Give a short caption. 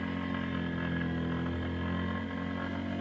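ATV engine running at steady, low revs, heard from a camera mounted on the quad's front rack as it rolls slowly along a snowy track.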